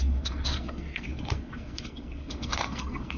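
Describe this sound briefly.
Tarot cards being slid off a stack and set down one after another by hand, making faint, irregular clicks and snaps of card stock over a low room hum.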